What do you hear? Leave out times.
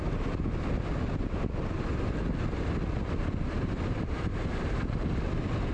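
Mountain bike descending a trail: a loud, steady rumble of tyres and bike over the ground, mixed with wind buffeting the camera microphone.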